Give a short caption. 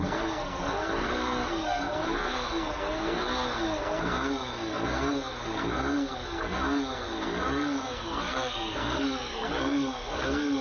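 Honda CB Unicorn 160's single-cylinder four-stroke engine revved in quick repeated throttle blips, the pitch rising and falling over and over. The engine has gone bad: its sound is off and it is smoking enough to fail an emissions check.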